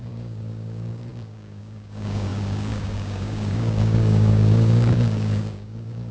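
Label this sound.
hummingbird wings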